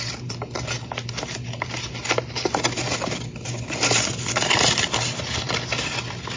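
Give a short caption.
Paper being folded and creased by hand.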